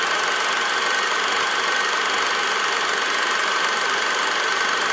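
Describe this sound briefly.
Old film projector running: a steady mechanical whir with a constant high-pitched hum.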